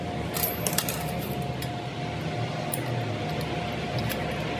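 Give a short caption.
Sharp metallic clicks and light clinks.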